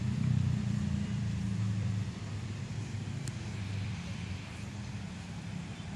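A motor vehicle's engine running close by, a low steady hum that drops in level about two seconds in, over general traffic noise.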